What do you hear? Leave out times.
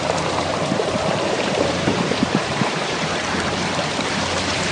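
Water rushing and splashing along the hull of a moving tugboat, over the steady low drone of its engine.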